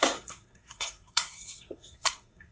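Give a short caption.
Eating sounds: a metal spoon clicking and scraping in a bowl, with wet slurping and chewing of clear vegetable soup, in a string of short irregular clicks and smacks.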